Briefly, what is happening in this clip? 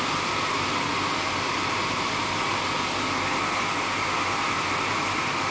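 Trane CVHF centrifugal chiller compressor running with a steady, loud rushing noise and an even high whine, its surging pretty much stopped.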